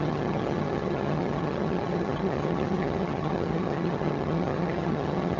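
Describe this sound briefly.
Aquarium filter running: a steady bubbling, trickling of water over a low, even electrical hum.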